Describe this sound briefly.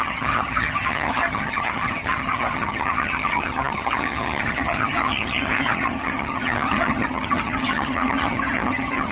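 A large flock of month-old broiler chickens clucking together in a dense, steady chatter of many overlapping calls.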